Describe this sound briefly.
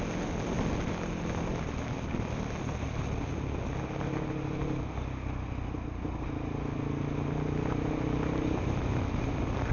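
Off-road vehicle engine heard from an onboard camera, its pitch climbing and dropping over and over as it is ridden hard through the gears on a rough dirt track. Wind rush and rattling run throughout.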